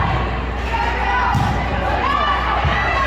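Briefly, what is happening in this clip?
Volleyball rallies in a large gym: the ball struck and hitting the hard court in scattered sharp thuds, over continuous chatter and calls from players and spectators.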